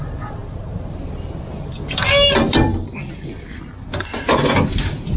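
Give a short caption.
Metal equipment-compartment door on a fire truck's body being opened.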